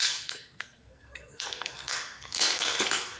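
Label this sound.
plastic bag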